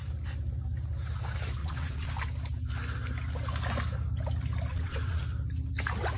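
Water splashing and trickling at the shoreline as a caught redfish is eased back into the water to be released. A steady low hum runs underneath.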